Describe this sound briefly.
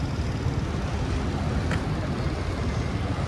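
City street traffic: a steady low rumble of cars and motor scooters going by.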